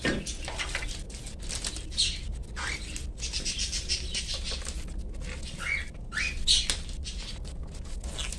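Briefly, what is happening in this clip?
Cockatiels feeding on spinach leaves over newspaper: scattered pecking, rustling and scuffling, with a few brief chirps and a low steady hum underneath.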